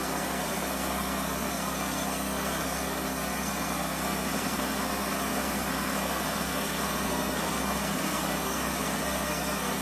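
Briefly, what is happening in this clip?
Wood-Mizer portable sawmill with a Lathe Mizer attachment running steadily while a log turns and is cut down, a constant machine drone with a hiss over it.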